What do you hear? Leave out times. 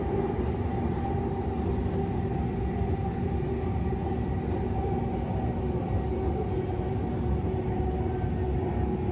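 Siemens S70 light rail train running between stations, heard from on board.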